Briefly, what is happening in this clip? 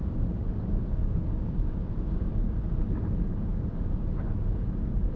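Steady rumble of a car driving: road and engine noise, heavy in the low end and unchanging throughout.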